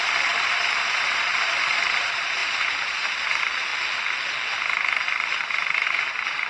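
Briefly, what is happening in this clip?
Steady rushing wind and road noise picked up by an action camera riding on a moving vehicle, with no clear engine note.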